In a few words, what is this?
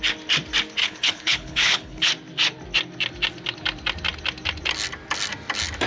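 ratchet wrench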